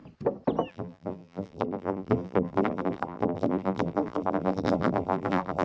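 Split wooden fence posts clunking and knocking against one another as they are unloaded from a pickup bed and thrown onto a stack, in a fast, dense run of knocks that grows busier toward the end.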